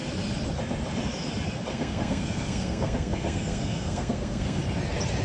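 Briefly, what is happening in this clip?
Two trains passing through a station at the same time, an ETR 460 Frecciabianca high-speed electric train and a freight train of covered wagons.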